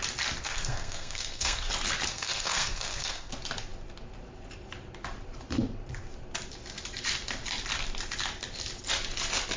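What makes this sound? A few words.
card pack wrapper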